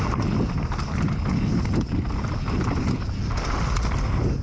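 Specialized Demo downhill mountain bike rattling and clattering over rough trail ground, with many small irregular knocks and a steady rushing noise.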